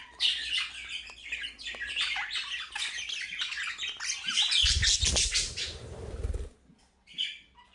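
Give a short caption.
Budgerigars chattering and warbling.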